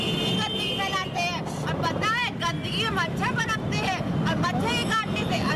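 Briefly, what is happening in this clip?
Voices of street-play performers speaking their lines loudly, the speech going on throughout.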